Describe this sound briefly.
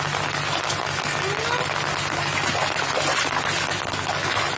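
Hands and bare legs working through shallow muddy water: a dense, continuous patter of small splashes and wet squelches as the mud is groped for fish.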